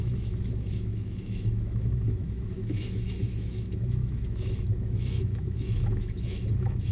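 Big-game fishing reel working under load, giving short bursts of rapid clicking and scraping as line is wound in or pulled off against the drag. A boat engine idles under it with a steady low hum.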